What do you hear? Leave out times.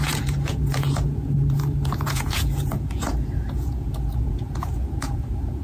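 Tarot cards being handled.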